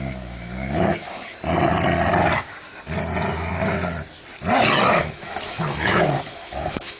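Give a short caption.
Two husky-type dogs play-fighting, growling in short irregular bursts as they wrestle.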